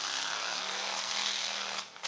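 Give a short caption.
Race car engines on a dirt oval, revving up and down as the cars circle the track.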